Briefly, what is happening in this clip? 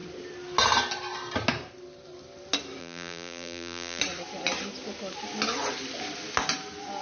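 Chopped vegetables sizzling in oil in a kadhai while a steel spatula stirs them, scraping against the pan several times.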